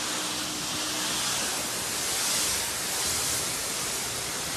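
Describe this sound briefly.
High-pressure car wash wand spraying.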